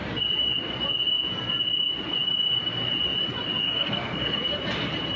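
LRT-1 light-rail train at the platform giving a steady high-pitched whine for about six seconds, over the station's low rumble, with a short click near the end.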